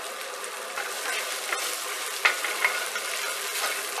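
Chopped carrots and celery sizzling in hot curry-spiced oil in a stainless steel sauté pan, with a wooden spoon clicking and scraping against the pan as they are stirred.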